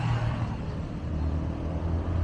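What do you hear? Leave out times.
Road traffic: cars passing by over a steady low rumble.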